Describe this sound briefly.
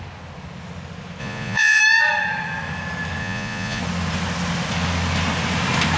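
Uerdinger VT 98 railbus (the 'Ulmer Spatz') with its diesel engines running as it approaches.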